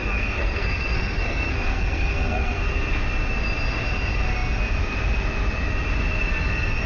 Spreepark, Plänterwald, Berlin, Germany - winds, turning wheel
high fence, standing still, strong winds through tree crowns and colossus red wheel
Sonopoetic paths Berlin